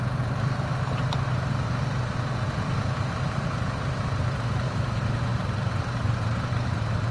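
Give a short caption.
Motorcycle engines idling at a standstill in traffic, a steady low hum.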